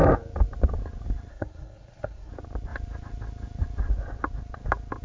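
Handling noise from a camera mounted on a toy foam-dart blaster as it is carried around: scattered clicks, knocks and rustling, with a loud rush of noise in the first half-second.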